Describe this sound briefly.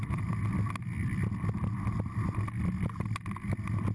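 A mountain bike rolling fast down a rocky dirt trail: steady low rumble of wind buffeting the camera's microphone and tyres on dirt, with frequent small rattles and knocks as the bike goes over rocks.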